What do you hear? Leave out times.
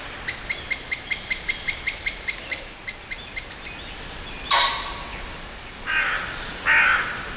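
Woodland birds calling.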